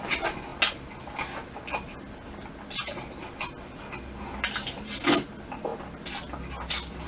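A metal spoon clinking and scraping in a stainless steel tray as it scoops up saucy braised chicken, in a handful of short, separate strokes, with chewing between them.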